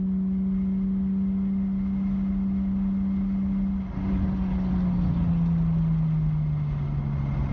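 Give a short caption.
Car engine heard from inside the cabin while driving on track.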